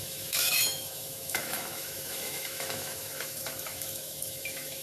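Metal slotted spoon clinking against a wire strainer and the frying pan while fried donuts are lifted out of the oil: a sharp clatter about half a second in, a softer knock a second later, then a few light ticks, over faint sizzling oil.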